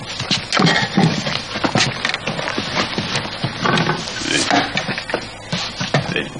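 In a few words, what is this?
footsteps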